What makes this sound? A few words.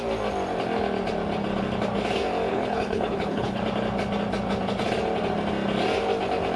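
motorcycle engine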